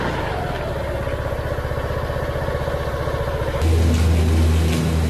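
Kymco KRN motor scooter's engine running with an even, rapid pulse and a whine that falls in pitch at the start. About four seconds in, it gives way abruptly to a louder steady low hum.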